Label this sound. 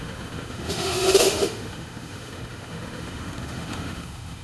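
Bunsen burner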